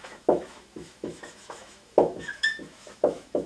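Dry-erase marker writing on a whiteboard: a quick string of short taps and strokes as letters are formed, with one brief high squeak of the marker tip about two and a half seconds in.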